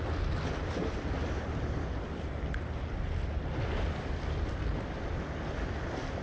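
Wind buffeting the microphone, a steady low rumble, over the wash of small sea waves against the concrete tetrapods of a breakwater.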